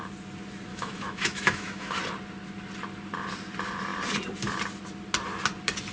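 Card stock being scored along a metal ruler for folding: several short scraping strokes of the tool on the card, with a few light clicks and taps, over a faint steady hum.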